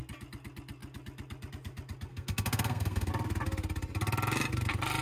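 Royal Enfield Bullet's single-cylinder engine, fitted with a short-bottle silencer, idling with an even thump, then revved hard in several bursts from about two seconds in.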